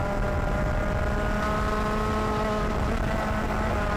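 Rotax Max 125 kart's single-cylinder two-stroke engine running at high revs under throttle, with a near-steady pitch that eases slightly near the end.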